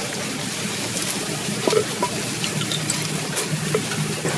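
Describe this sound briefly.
Steady background hiss with a few sharp clicks early on.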